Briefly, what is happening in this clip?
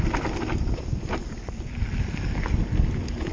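Wind buffeting a bike-mounted camera's microphone and mountain-bike tyres rolling fast over a dirt and gravel trail, with scattered clicks and rattles from the bike over the bumps.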